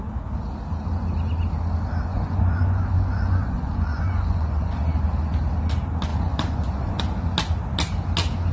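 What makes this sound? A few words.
hammer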